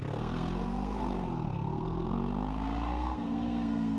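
Honda CBR500R motorcycle's parallel-twin engine accelerating hard. Its pitch climbs, eases a little over a second in, climbs again, then drops sharply at a gear change near the end and holds steady.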